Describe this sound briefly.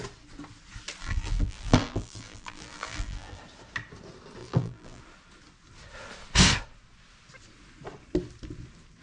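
Irregular knocks and clunks of a wooden cabinet door, a hinge-drilling jig and hand tools being handled and set down on a workbench.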